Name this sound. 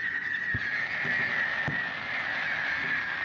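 fireworks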